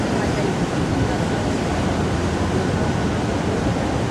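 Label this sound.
ferry wash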